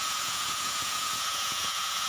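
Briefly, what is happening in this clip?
Vertical bandsaw sawmill running and sawing short logs as they are pushed through the blade: a steady high whine with a constant hiss.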